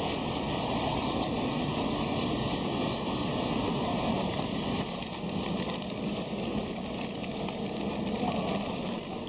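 Power cord and data cable packing machine running: a steady mechanical din with faint scattered clicks.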